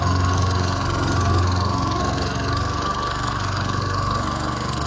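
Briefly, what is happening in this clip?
Small petrol engine running steadily at constant speed on a boat, with a low throb that swells and fades and a steady higher whine over it.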